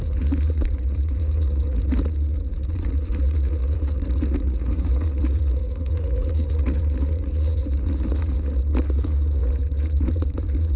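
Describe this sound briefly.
Electric mountain bike ridden along a gravel track, heard from a camera on the bike or rider: a steady, loud low rumble of wind and vibration, with the tyres crunching and rattling over the gravel.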